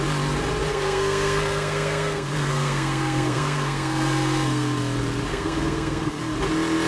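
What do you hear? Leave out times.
Chevrolet Nova GTO race car's V8 engine heard from inside the cockpit at racing speed. Its pitch climbs under acceleration and drops sharply several times at gear changes and braking.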